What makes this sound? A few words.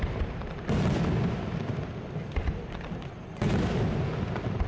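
fireworks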